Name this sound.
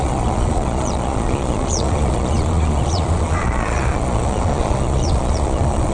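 crow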